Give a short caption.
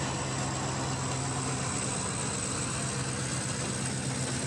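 SRT 4200 series (Alsthom AD24C) diesel-electric locomotive running at low speed while hauling a sleeper trainset, a steady low engine drone with a thin high whine that climbs slowly in pitch.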